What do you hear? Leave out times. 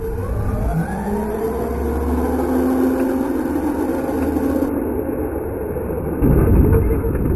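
Arrma Granite 4x4 BLX RC truck's brushless electric motor whining.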